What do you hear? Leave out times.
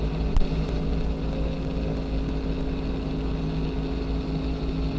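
Steady hum made of several held tones, broken by scattered sharp clicks and knocks. These come in a few clusters.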